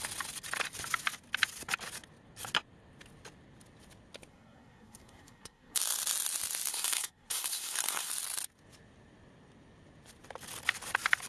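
Gloved hands scraping and wire-brushing welds on a steel griddle plate: sharp scrapes and clicks of metal on steel. Midway come two steady hissing spells of just over a second each, then a few more clicks near the end.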